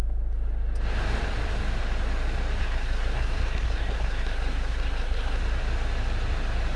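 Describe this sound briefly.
Idling engine of a GM Daewoo Winstorm heard inside the cabin as a steady low drone.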